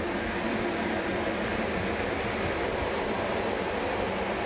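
Cleanroom air shower running: a steady, loud rush of air jets from the nozzles in the chamber walls, blowing dust off clothing before entry to the cleanroom.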